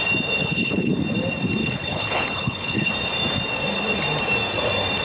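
A string of Caltrain Nippon Sharyo Gallery bilevel coaches rolling by on steel wheels, with a steady high-pitched wheel squeal over a low rumble and a few sharp clicks.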